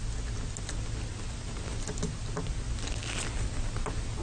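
About five faint, short clicks and taps, scattered and irregular, as fingertips press an iPhone 5's flex-cable connectors down onto their logic-board sockets, over a steady low hum.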